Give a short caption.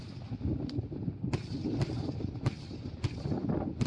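Daytime aerial fireworks.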